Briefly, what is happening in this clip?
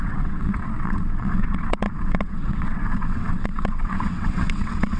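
Steady rumbling noise of a mountain bike being ridden through heavy rain, as picked up inside a wet action-camera housing mounted on the bike, with frequent sharp ticks of water and grit striking the housing.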